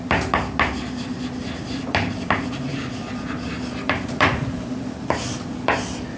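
Chalk writing on a chalkboard: a string of short, separate scratches and taps as letters are written, some louder than others.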